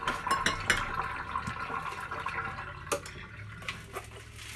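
Water sloshing and dripping in a glass fish bowl being rinsed over a stainless steel kitchen sink, with a few sharp clicks; it grows quieter toward the end.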